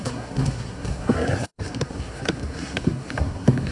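Scattered knocks and shuffling footsteps on a wooden church floor as children settle into place, with a brief dropout in the audio partway through.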